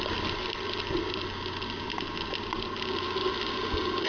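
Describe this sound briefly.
Underwater ambience.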